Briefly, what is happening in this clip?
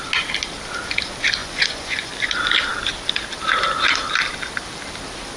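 Number 9 Torx driver backing small screws out of the back housing of a Baofeng UV-5R handheld radio: light, irregular clicks and scratches of the bit working in the screw heads.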